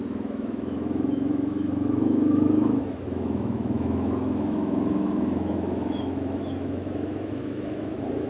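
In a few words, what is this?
motor vehicle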